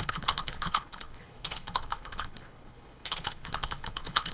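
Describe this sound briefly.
Typing on a Das Keyboard Model S (Das Keyboard 3) with tactile, non-clicky Cherry MX Brown switches and stock ABS keycaps: a fast, continuous clatter of keystrokes with a few short pauses.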